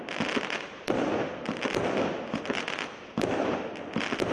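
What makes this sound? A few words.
firework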